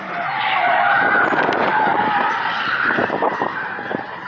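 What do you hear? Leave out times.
Car tyres squealing in long, wavering screeches that slide up and down in pitch, with car engine noise underneath.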